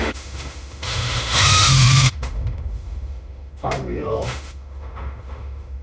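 A power drill run in one short burst of about a second, its motor whining up and then stopping abruptly. A box fan is heard running at the very start.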